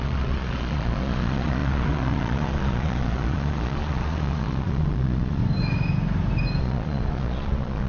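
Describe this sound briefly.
Street ambience.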